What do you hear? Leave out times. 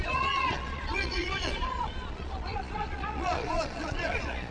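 Football players' short shouts and calls scattered across an open pitch during play, with no continuous talk.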